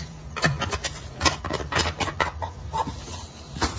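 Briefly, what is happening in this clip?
Wood fire crackling and popping inside the T-Brick Altay wood stove: irregular sharp snaps.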